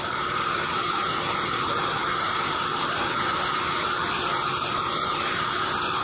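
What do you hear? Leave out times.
Vertical band sawmill running steadily, its blade giving a continuous high whine over a hiss.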